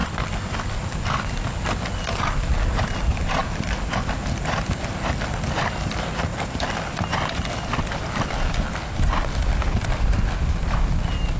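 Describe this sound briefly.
Hoofbeats of a Gypsy horse trotting on a sand arena: a steady, even beat of short hoof strikes.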